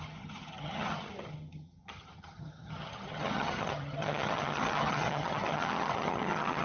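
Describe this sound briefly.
Side-by-side UTV engine revving up and down again and again as it climbs the course.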